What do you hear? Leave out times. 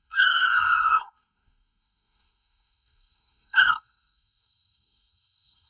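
A Waorani hunter imitating a monkey's call with his voice to lure monkeys: three loud, high calls that each slide slightly down in pitch.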